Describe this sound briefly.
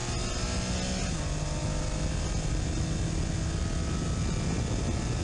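Porsche Cayman GT4 Clubsport's flat-six at full throttle from inside the cockpit, rising in pitch as it revs and dropping back at two upshifts, with wind and tyre noise underneath.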